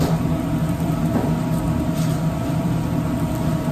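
Steady low drone of a commercial kitchen's gas range with several burners lit, with a few faint clicks on top.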